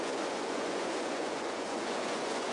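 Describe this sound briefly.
Water rushing through the sluices of a canal lock gate and churning in the lock chamber: a steady rushing noise.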